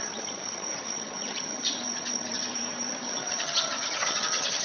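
Insects trilling steadily on one high, thin note, with scattered short high chirps that grow busier in the second half.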